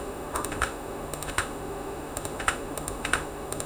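A string of light, irregular clicks from a computer mouse and keyboard as chart drawings and indicators are deleted.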